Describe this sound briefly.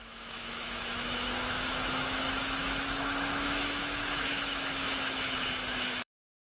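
Sport motorcycle engine running as the bike is ridden, heard over wind noise.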